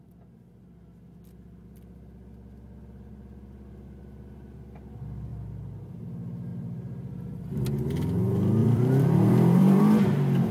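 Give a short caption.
Subaru Impreza WRX's turbocharged flat-four engine heard from inside the cabin.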